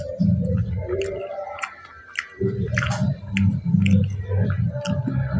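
A person chewing a mouthful of fried pakora close to the microphone, in a steady rhythm of chews with sharp mouth clicks and a short pause about one and a half seconds in.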